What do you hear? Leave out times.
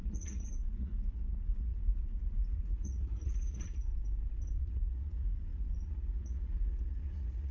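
Single-deck bus's diesel engine and road noise heard from inside the passenger saloon as the bus is driven: a steady low rumble, the engine note rising and falling with speed.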